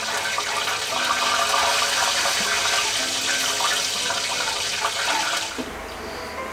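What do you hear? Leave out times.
Charcoal grill hissing and sizzling as oil and fat drip from a whole duck onto the hot coals.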